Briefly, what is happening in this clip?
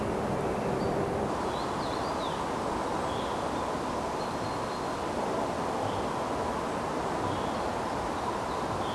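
Steady wind rushing through the forest and buffeting the camera's own microphone.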